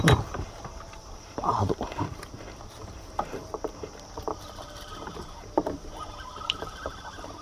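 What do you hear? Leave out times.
A small boat is handled with gear knocking against it.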